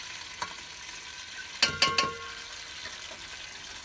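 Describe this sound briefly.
Chopped onions sizzling and frying as they drop into hot oil in a steel pot, with a steel spoon tapping and scraping a perforated steel colander.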